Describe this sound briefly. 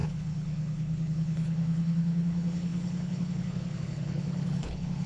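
Jaguar 3.5-litre V8 engine idling.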